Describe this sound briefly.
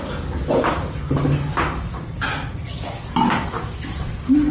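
Kitchen pots, pans and cutlery clattering: a string of separate knocks and clinks.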